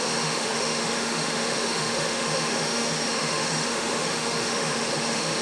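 Stand mixer's motor running steadily, whipping egg whites made with albumin in a steel bowl: an even whir with a thin high whine.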